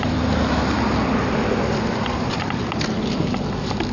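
A steady low mechanical hum, with a few light clicks toward the end.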